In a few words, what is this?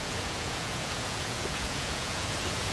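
rain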